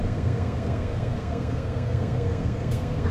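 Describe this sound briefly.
Steady, loud mechanical hum over a pot of soup at a rolling boil, stirred with a wooden spatula.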